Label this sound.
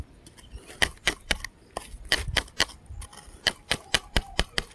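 clicks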